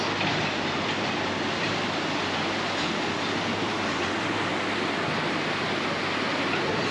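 Steady loud rush of pumped water from a FlowRider wave simulator, a thick sheet of water pouring up the curved ride surface and churning into whitewater, with a low steady hum underneath.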